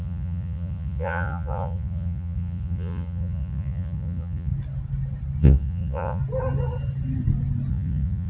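A steady low engine drone, with one sharp knock about five and a half seconds in.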